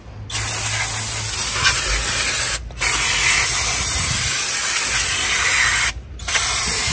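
Aerosol brake cleaner spraying in three long sprays, the middle one about three seconds, with short breaks between.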